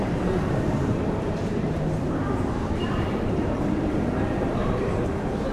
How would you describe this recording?
Shopping mall during sound walk